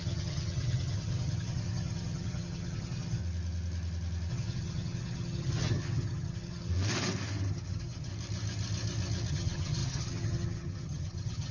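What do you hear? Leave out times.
A Chevy 350 small-block V8 in a 1981 C10 pickup is started and settles into a deep, steady exhaust rumble.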